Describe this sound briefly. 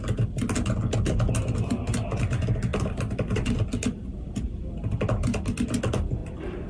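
Typing on a computer keyboard.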